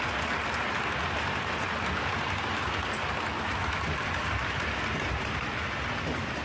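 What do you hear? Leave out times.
OO gauge model trains running along the layout's track: a steady rattling rush of small wheels on rail, with many tiny clicks.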